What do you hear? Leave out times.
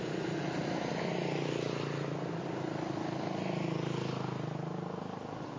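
Motor vehicle engines running.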